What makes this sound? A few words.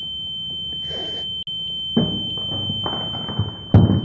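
drum kit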